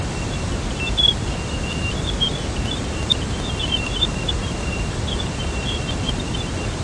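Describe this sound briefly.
Cassini spacecraft recording of Jupiter's radio and plasma-wave emissions, converted to sound. It is a steady, noisy hiss, strongest in the low end, with a thin high tone held steady and scattered high chirps and occasional clicks on top.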